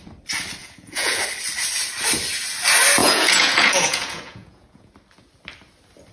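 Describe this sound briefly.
A man blowing hard into a small glass bottle, a rushing breath noise that builds to its loudest stretch.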